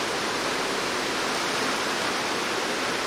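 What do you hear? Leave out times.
Mountain-stream rapids rushing steadily.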